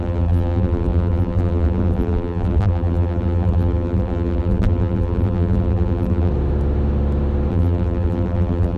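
Cessna 172's piston engine and propeller running at a steady cruise power, a constant drone with no change in pitch.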